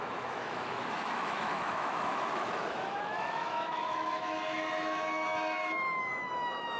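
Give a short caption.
Fire truck sirens: a siren wailing slowly up and down.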